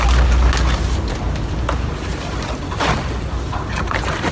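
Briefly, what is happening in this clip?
Large banana leaves rustling as they are gathered and handled.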